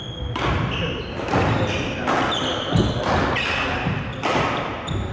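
Badminton rally: rackets striking the shuttlecock about once a second, with sneakers squeaking and footfalls on the court floor. The strokes start about half a second in.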